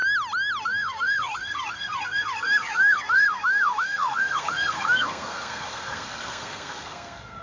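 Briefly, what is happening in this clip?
Ambulance sirens.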